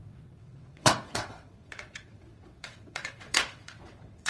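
Rifle magazine change after the rifle has run empty: a string of sharp metallic clicks and clacks as the empty magazine comes out and a fresh one is seated. The loudest clack is about a second in, and another comes near the end.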